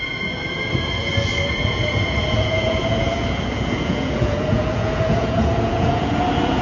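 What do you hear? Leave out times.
JR West 225-series electric train departing a station.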